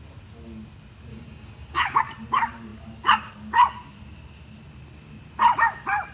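A small dog barking at a deer in two bursts: about five barks starting two seconds in, then three more a couple of seconds later.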